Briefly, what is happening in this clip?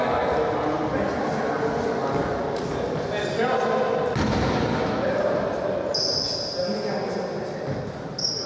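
Players' voices echoing in a large gymnasium, with a basketball bouncing a few times on the hardwood court.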